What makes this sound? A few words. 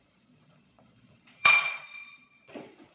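dishes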